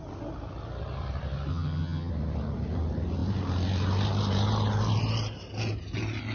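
Dakar rally race truck's diesel engine running hard at a steady pitch, growing louder over about five seconds as it approaches, then dropping away.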